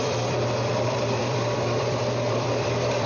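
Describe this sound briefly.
A machine running steadily: a loud, even hum under a rushing noise, with a few brief hissing bursts.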